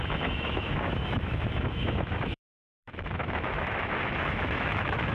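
Wind buffeting the microphone on a moving motorcycle, a dense steady rush with road and traffic noise beneath. It cuts out completely for about half a second near the middle.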